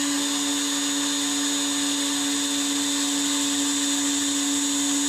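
Small CNC router spindle running at a steady pitch with a high whine while its broken engraving bit etches plexiglass.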